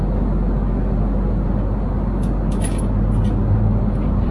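Steady cabin noise of an Airbus A320-200 in flight, an even hiss over a low hum, with a few light clicks a little past halfway.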